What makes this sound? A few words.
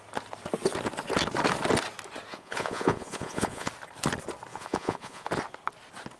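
hand tools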